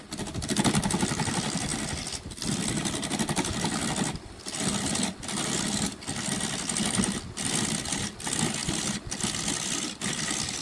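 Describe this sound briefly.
Wood lathe spinning a laminated wooden blank at about 420 rpm while a hand-held gouge cuts into it, a steady scraping hiss of shavings.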